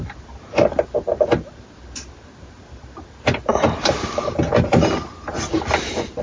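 Small clicks of the push buttons on a 1981 Ford Mustang's console quartz clock being pressed by fingertip to step through date, time and E.T.: a few clicks, a pause, then a second group of clicks with some rustle.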